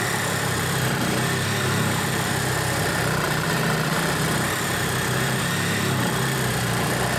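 DeWalt 12V Xtreme cordless hacksaw (compact reciprocating saw) running steadily with its blade sawing lengthwise through a 2x4. The long rip cut is a load that is a bit too much for the saw.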